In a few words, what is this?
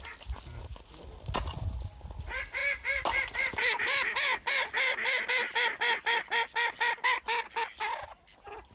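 duck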